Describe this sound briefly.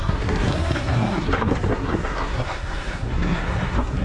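Wind buffeting a helmet-mounted camera microphone on a fast mountain bike descent, with tyres running over a loose gravel and dirt trail and the bike knocking and rattling over bumps.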